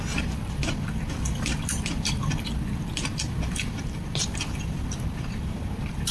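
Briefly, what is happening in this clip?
Close-miked chewing of a mouthful of fern shoots with squid sambal.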